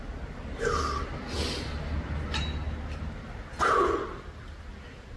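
A man breathing hard through dumbbell lateral raises: short puffs of breath about a half and one and a half seconds in, then a sudden loud exhaled grunt about three and a half seconds in.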